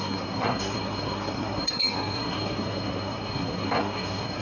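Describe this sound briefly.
A spoon clinking against a soup bowl while someone eats, about four short ringing clinks, two of them close together, over a steady low hum.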